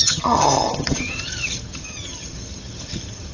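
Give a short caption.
Newborn kittens mewing: several short, thin, high-pitched squeaks that rise and fall.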